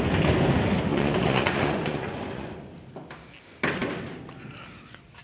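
Corrugated metal sheet rattling and scraping as it is pushed by hand: a sudden long rattle that dies away over about three seconds, then a second shorter one about three and a half seconds in.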